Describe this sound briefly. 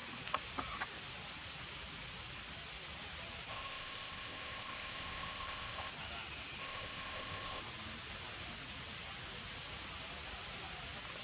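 Insects droning steadily at a high pitch over a faint outdoor hiss.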